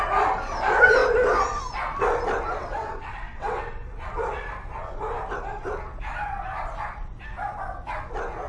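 Dogs in shelter kennels barking and yipping in short, repeated calls, loudest about half a second in.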